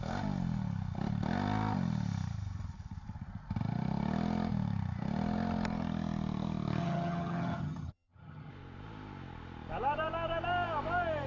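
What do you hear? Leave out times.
Enduro dirt bike engines revving up and down hard as the bikes climb a steep, loose forest slope, the pitch rising and falling with each burst of throttle.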